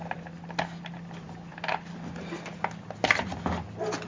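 Small clicks and light knocks of the housing and parts of a Makita SDS-Max demolition hammer being handled during disassembly, with a cluster of them about three seconds in. A steady low hum runs underneath.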